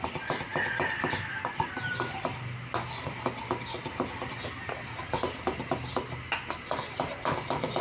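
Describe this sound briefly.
Pestle tapping and grinding in a small terracotta mortar, crushing fresh catfish pituitary glands into a paste for a spawning injection. Sharp, irregular taps.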